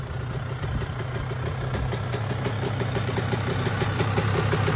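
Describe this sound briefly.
Two-stroke motocross bike engine idling steadily with an even, rapid pulsing beat, growing louder throughout.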